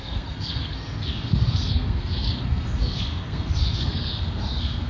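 A bird chirping over and over, short high calls about twice a second, faint and steady.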